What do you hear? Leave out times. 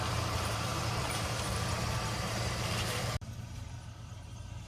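International Harvester 3788 2+2 tractor's diesel engine running steadily under load while pulling a planter across a field.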